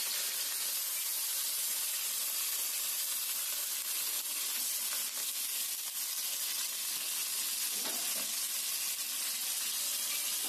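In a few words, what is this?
frying food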